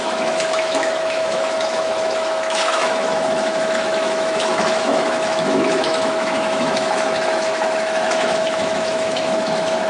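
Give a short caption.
Electric potato slicing machine running with a steady hum, while water pours and splashes from its outlet chute into a tub of water. A few short knocks sound as potatoes are fed in and cut.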